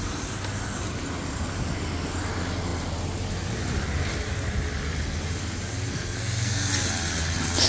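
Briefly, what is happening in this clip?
A motor vehicle running close by.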